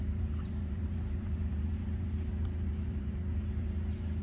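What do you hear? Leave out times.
A steady low motor hum runs throughout.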